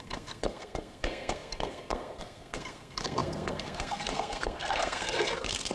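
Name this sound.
footsteps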